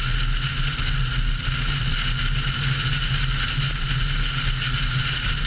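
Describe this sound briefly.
Car driving at highway speed, a steady engine and road drone with wind noise, picked up by a GoPro mounted on the outside of the car. It holds an even pitch and level with no revving or gear changes.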